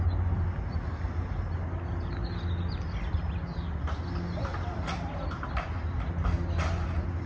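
Outdoor ambience: a steady low hum with faint bird chirps and a few light ticks between about three and seven seconds in.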